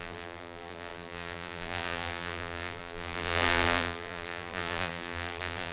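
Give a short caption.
A car driving, with steady road noise and repeated thumps and knocks.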